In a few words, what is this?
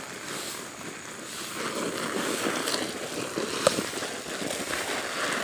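garden hose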